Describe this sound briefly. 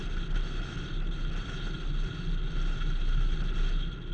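A car driving at steady speed: continuous road and engine noise with a low rumble and a faint steady whine, picked up by an onboard camera.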